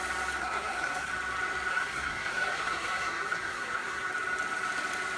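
Multi-point riveting machine running with a steady hum of several tones; a low rumble under it stops about two seconds in.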